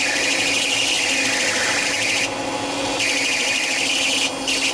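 Electric stand mixer running, its beaters creaming butter in a stainless steel bowl: a steady motor hum under a rough scraping rattle of the beaters against the bowl, which drops out briefly a few times. The butter is being beaten until pale and fluffy.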